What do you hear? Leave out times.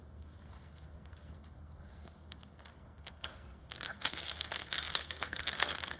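Foil Match Attax card packet being torn open and crinkled.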